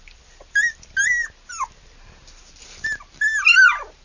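Two-week-old border collie puppy whining in short high squeaks, about five in two bursts. The last one, near the end, is the longest and loudest and slides down in pitch.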